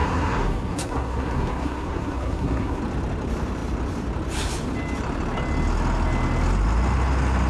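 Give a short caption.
Dongfeng dump truck's diesel engine running as the truck drives over a dirt site.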